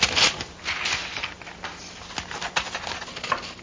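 Scissors cutting paper: soft paper rustling with a string of small, sharp snips.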